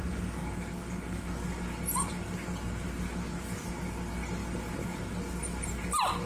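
A dog gives one short, high yelp that falls sharply in pitch, about two-thirds of the way through, after a faint squeak earlier on. A steady low hum runs underneath.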